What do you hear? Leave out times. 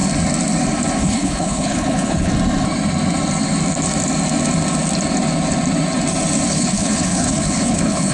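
Butter melting and foaming in a cast-iron skillet over a grill, sizzling with scattered crackling pops over a steady low rumble.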